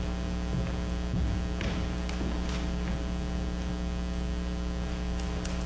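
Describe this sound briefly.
Steady electrical mains hum.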